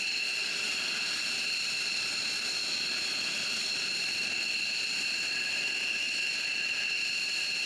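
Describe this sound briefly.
F-15J Eagle fighter's jet engines running steadily on the ground: a loud, unchanging whine of several high tones over a rushing hiss.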